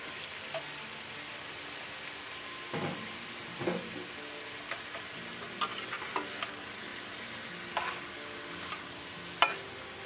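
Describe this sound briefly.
Chicken frying in a Cuisinart stainless steel sauté pan, a steady sizzle broken by many sharp scrapes and knocks of a plastic spatula stirring against the pan.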